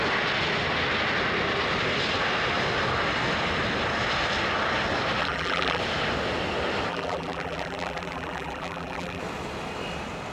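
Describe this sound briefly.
Airbus A320 jet engines running during the landing rollout after touchdown.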